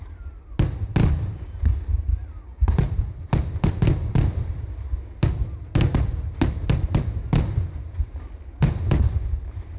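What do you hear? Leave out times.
Vedikkettu firecracker barrage.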